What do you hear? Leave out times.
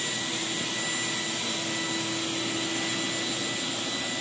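HVLP turbine paint sprayer running with a steady motor drone.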